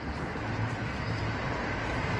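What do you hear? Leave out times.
Road traffic noise.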